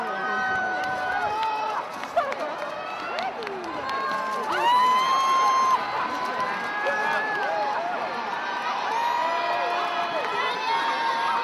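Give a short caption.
Large roadside crowd cheering, many voices shouting and calling out at once, growing steadily louder.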